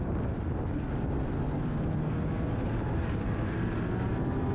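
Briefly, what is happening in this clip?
Snowmobile engine and track running steadily at riding speed, with some wind noise on the microphone.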